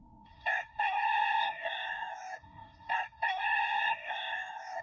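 Rooster crowing twice: two loud cock-a-doodle-doo calls about two and a half seconds apart, each a short opening note followed by a long held note.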